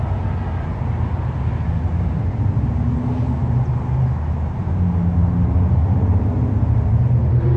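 Metrolink MP36 diesel locomotive's EMD prime mover running under power as the train pulls out, a low steady drone that grows gradually louder.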